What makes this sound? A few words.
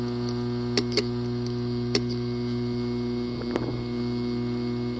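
hard drive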